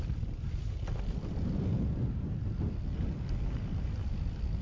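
Mountain bike rolling downhill over rough grass and turf: a steady low rumble of wind buffeting the handlebar camera's microphone mixed with tyre noise, with a few faint rattles.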